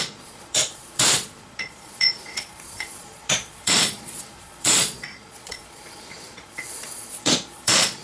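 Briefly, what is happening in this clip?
A small ball-peen hammer striking a cold chisel wedged into the gap between a steering knuckle and its kingpin head, metal on metal, to widen the gap.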